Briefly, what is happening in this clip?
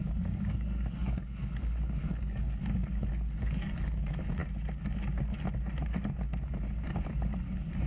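Microlight trike's pusher engine and propeller running steadily at an unchanging speed, with a strong low rumble beneath the engine note.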